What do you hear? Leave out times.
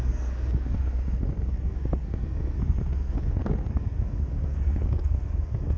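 Wind buffeting the microphone of a camera mounted on the outside of a moving classic Mercedes-Benz, over the car's steady low rumble as it drives along.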